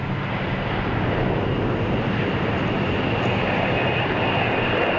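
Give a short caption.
Jet engines of a KDC-10 tanker aircraft running.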